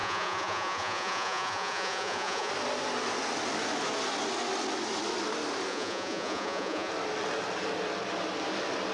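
A field of IMCA stock cars racing around a dirt oval, their V8 engines running hard together in a steady, loud mass of engine noise.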